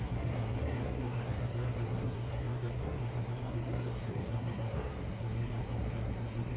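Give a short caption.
Running noise inside the car of a Tobu 9000 series chopper-controlled electric train in a subway tunnel: a steady low hum over the rumble of wheels on rail.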